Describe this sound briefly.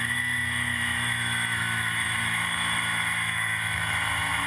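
Classic BMW racing sidecar outfit's engine running hard at speed, heard from the machine itself, with wind and road rush.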